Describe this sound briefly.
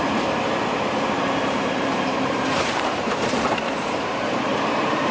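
Cabin sound of a Dennis Dragon 9.9 m double-decker bus on the move: a steady engine and drivetrain drone with a whine.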